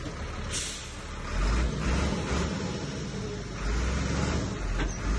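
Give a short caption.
Heavy diesel engine of a Komatsu bulldozer working, running steadily with surges in its low rumble and several short hisses.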